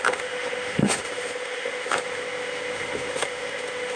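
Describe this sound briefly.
Foam blocks being handled and set down on a concrete floor: light scuffs and squeaks with about half a dozen sharper knocks spread through, over a faint steady hum.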